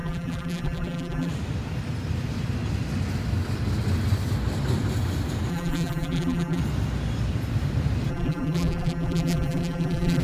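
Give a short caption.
Double-stack container cars of a CN freight train rolling past: a steady low rumble of steel wheels on rail, with a few brief high-pitched squeaks from the wheels.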